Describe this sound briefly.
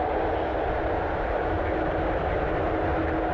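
Boeing 777-300ER's GE90 jet engines running: a steady rush and low rumble with a constant two-note whine.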